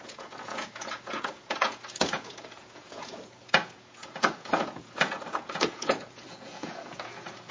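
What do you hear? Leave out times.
Computer power cables being handled and routed through the back of a PC case: irregular rustling of sleeved cable, with sharp clicks and taps as connectors and cable bundles knock against the case panel.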